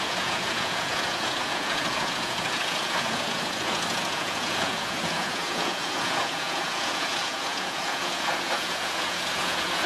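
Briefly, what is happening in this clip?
Truck-mounted Eschlböck drum chipper chipping big logs fed in by a crane: a dense, steady noise of the drum cutting wood over the running engine, holding an even level.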